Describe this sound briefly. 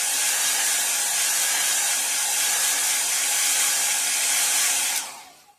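Handheld heat gun blowing hot air over a wet ink painting to dry it: a loud, steady rushing noise with a thin constant whine.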